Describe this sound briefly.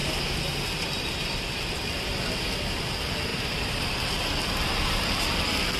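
Steady sizzling of a tomato-onion uttapam cooking on a hot flat iron griddle.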